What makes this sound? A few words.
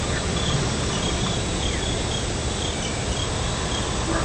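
insect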